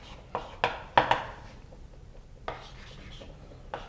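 Chalk writing on a blackboard: a handful of short, faint scratches and taps, several in the first second and a half, then a pause, then a couple more.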